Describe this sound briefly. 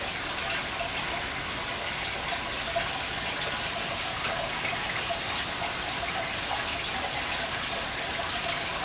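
Steady bubbling and trickling of aquarium water from the tank's aeration and filter, with air bubbles rising through the water.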